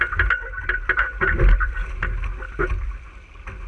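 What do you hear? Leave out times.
Water rushing and splashing along the hull of an RS600 sailing dinghy moving at speed, with wind buffeting the microphone.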